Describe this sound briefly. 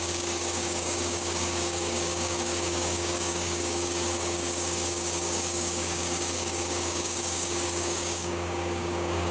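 Gravity-feed paint spray gun hissing as it lays the last coat of off-white paint on a cabinet door, in about four long passes with short breaks between them. A steady machine hum from the air supply runs underneath throughout.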